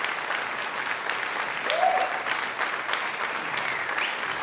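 Applause: many hands clapping steadily, with a short rising call over it about two seconds in.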